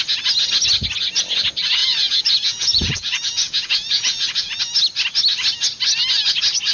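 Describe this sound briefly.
A dense chorus of many small songbirds chirping and twittering over one another without a break. It is a mixed bird-lure recording of bulbuls and flycatchers, played to attract wild small birds.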